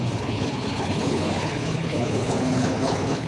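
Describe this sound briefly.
Street traffic: small motorcycle engines running steadily, with a low engine hum under them.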